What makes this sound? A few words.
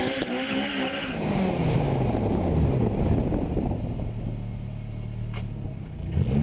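car engine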